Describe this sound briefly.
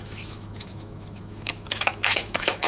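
A deck of oracle cards shuffled by hand: a rapid, uneven run of light clicks as the cards slap together.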